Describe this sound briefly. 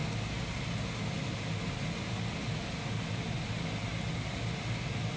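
Steady low mechanical hum.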